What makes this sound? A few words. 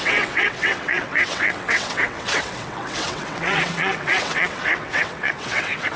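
duck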